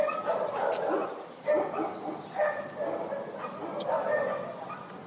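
A dog giving repeated short whining yips, one starting about every second.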